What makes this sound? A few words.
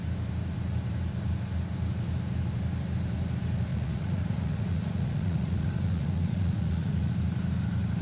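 diesel locomotive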